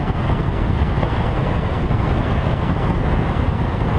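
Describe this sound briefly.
Motorcycle engine running at road speed under wind rush on the microphone.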